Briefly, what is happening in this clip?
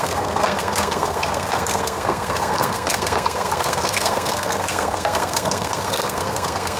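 Fire crackling.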